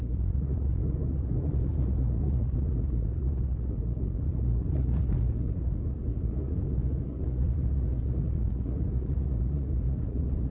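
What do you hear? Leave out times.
Steady low rumble of a car driving on city streets, engine and tyre noise heard from inside the cabin, with faint scattered ticks.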